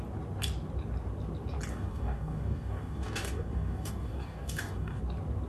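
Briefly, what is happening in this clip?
A person chewing and biting a chili-topped hot dog in a bun: wet mouth clicks scattered throughout, over a steady low room hum.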